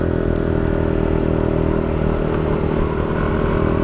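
Motorcycle engine running at a steady pace while riding, with wind rumbling on the microphone.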